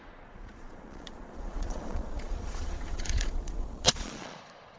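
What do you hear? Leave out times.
Three shotgun shots at ducks.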